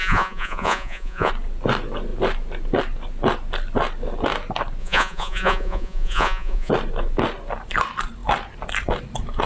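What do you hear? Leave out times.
Close-miked chewing and crunching of a mouthful of sesame seeds with passion fruit: a dense, continuous stream of small crackles and clicks.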